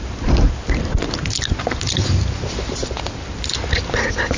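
Close-miked ASMR mouth sounds: faint, irregular wet clicks and lip smacks, clustered about one and a half seconds in and again near four seconds.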